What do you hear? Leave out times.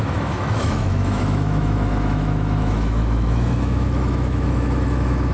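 Semi-truck diesel engine running under load while the side-dump trailer tips its load of gravel.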